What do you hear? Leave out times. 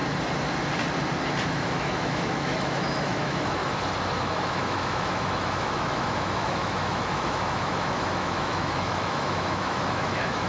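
Fire engines running steadily, a constant engine hum under a wash of noise, with voices in the background.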